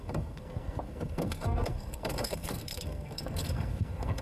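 Car key being turned in the dash ignition switch of a 2007 Mercedes-Benz C230, the keys on the ring jangling and clicking against each other, with a heavier thump about one and a half seconds in.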